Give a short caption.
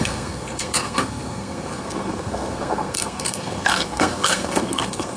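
Spoons and chopsticks clinking and tapping against dishes at a meal.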